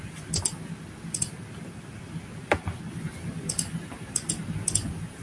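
A handful of faint, sharp clicks at irregular intervals, some in quick pairs, over near silence.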